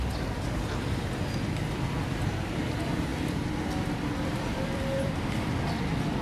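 Street traffic noise: a steady low rumble of vehicle engines, with a few faint clicks.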